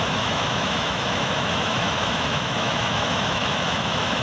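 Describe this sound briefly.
River cascade: white water pouring over a low rocky ledge into a pool, a constant, loud rushing.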